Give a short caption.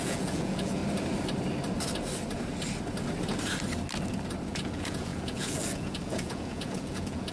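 Car driving along a paved road, heard from inside the cabin: a steady rumble of engine and tyres, with a few short clicks and rattles.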